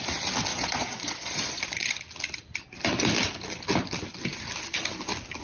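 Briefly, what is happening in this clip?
Packing material being handled and pulled off a massage chair side panel.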